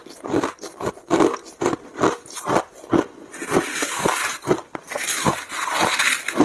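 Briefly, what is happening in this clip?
Close-miked chewing of crushed ice.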